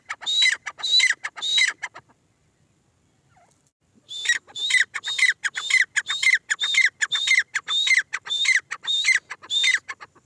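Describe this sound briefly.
Grey francolin calling.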